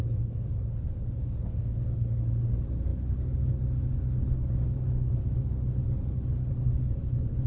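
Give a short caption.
Steady low rumble of a car driving: engine and tyre noise on the road, rising and falling slightly.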